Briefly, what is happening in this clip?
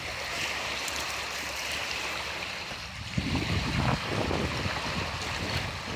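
Small waves lapping steadily on a pebble lakeshore.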